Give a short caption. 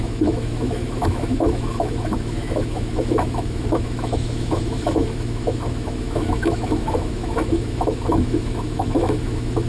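Small waves lapping and slapping against a fishing boat's hull in uneven knocks, over a steady low hum.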